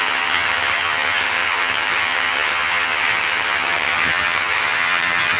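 Large arena crowd applauding steadily, a dense even clapping.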